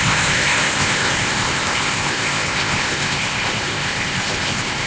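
Vegetables stir-frying in a pan, with a steady sizzle.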